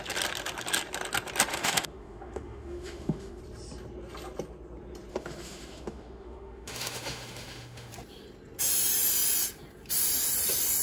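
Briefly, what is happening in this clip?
Kitchen cooking sounds: a utensil stirring in a bowl.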